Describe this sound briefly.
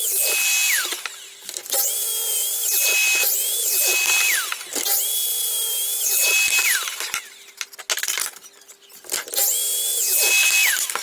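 Small wooden pieces handled on a workbench, with scattered clicks and knocks.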